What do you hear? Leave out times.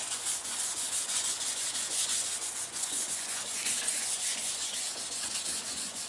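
Hand sanding with 2000-grit sandpaper on a sanding block, rubbed back and forth over a car door's painted top edge as the first step before compounding and buffing.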